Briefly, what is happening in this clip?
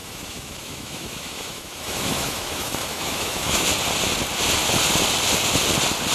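Fireworks fountain spraying sparks.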